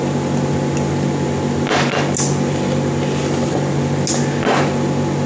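Glassware being handled: a drinking glass and a glass beer bottle, with two sharp knocks about two and four and a half seconds in, and a few lighter ticks. A low steady hum runs underneath.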